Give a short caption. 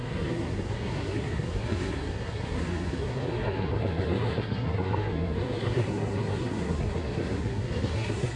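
Coal train's hopper cars passing close by at around 60 mph: a loud, steady rumble and rush of steel wheels on rail, with repeated clicks as the wheels cross rail joints.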